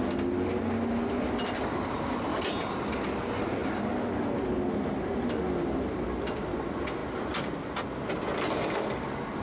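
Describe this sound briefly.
Vintage tram running on street track, heard from its cab: the traction motors and gears hum and whine, their pitch wandering up and down with speed, over steady running noise. Irregular sharp clicks and knocks come from the wheels crossing rail joints and points.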